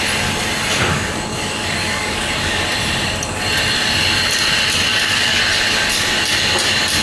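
Steady railway-station background noise: a hiss that grows louder about halfway through, with a few faint clicks in the second half.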